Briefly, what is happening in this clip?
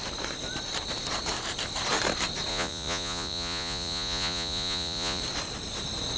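Steady night chorus of crickets: a constant shrill trill with fainter higher lines. Scattered crackling and scratching clicks run through it as a pangolin claws and tears into a tree ant nest.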